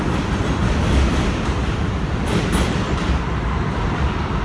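R62A subway train on the 6 line pulling away, its wheels running on the rails with a steady low rumble. A few sharp clicks come about two and a half seconds in.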